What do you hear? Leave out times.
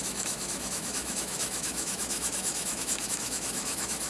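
Graphite pencil rubbing on drawing paper in rapid, continuous back-and-forth shading strokes.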